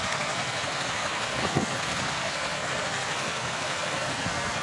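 Steady rush of surf breaking and churning, with one brief low thump about two seconds in.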